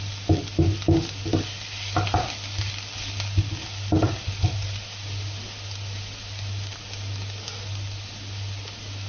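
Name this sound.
frying pan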